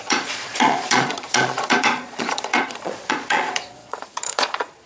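Socket ratchet clicking in quick, uneven bursts as the carburetor mounting nuts on a small generator engine are run down and tightened.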